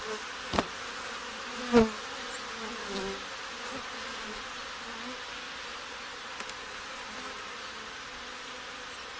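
Honey bees buzzing steadily over an open hive. Two sharp knocks come about a half and one and a half seconds in, and the second is the louder.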